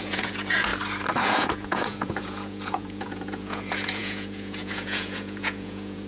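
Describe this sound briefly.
Handling noise from an opened satellite receiver being picked up and moved about.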